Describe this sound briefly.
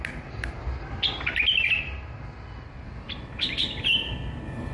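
White-eared bulbul singing.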